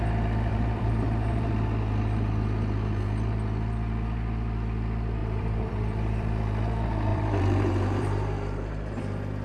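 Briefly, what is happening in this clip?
Bobcat 751 skid steer's diesel engine running steadily as the loader drives away, the sound fading gradually.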